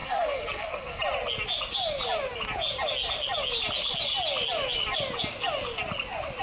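A chorus of frogs calling at night: many overlapping falling, whine-like calls, about three a second, with quicker higher-pitched chirping calls over a steady high-pitched drone.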